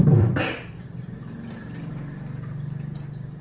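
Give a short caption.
Beatboxing into a handheld microphone.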